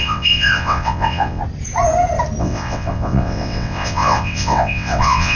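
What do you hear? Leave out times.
Slovenský kopov puppies whining and yelping in short rising and falling cries, with small scratches and clicks of paws on the concrete floor.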